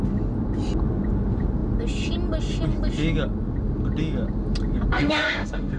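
Steady low rumble of a car's cabin, under talking. A raised, high voice rises and falls near the end.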